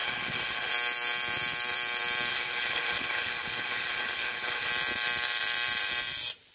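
TIG welding arc on aluminum: the AC arc gives a steady buzz that cuts off suddenly about six and a half seconds in as the arc is broken.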